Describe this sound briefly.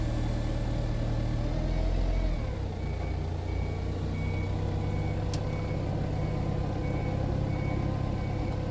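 Semi truck's diesel engine running at idle, its pitch shifting a few times.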